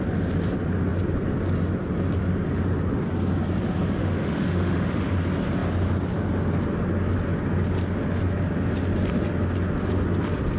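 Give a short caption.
Rice combine harvester's engine running with a steady low drone.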